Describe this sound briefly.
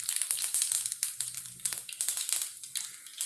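Mustard seeds spluttering and popping in hot coconut oil in a frying pan.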